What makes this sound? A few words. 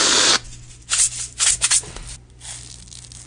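whipped cream can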